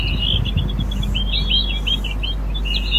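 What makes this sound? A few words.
jay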